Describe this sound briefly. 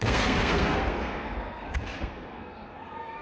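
Festival fireworks.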